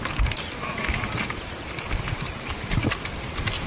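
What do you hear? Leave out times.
Footsteps of hikers scrambling over rock: boots scuffing and knocking on stone and loose grit, irregular clicks and crunches with a few sharper knocks.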